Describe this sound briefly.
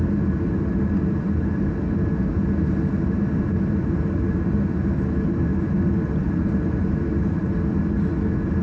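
Airliner engines idling steadily, heard from inside the cabin, a constant hum with a few held tones that does not rise or fall while the aircraft waits on the ground.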